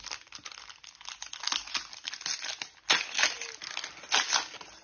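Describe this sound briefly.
Crinkly plastic wrapper of a Topps Match Attax trading card pack being torn open by hand, a loud, dense crackle with sharp tearing spikes.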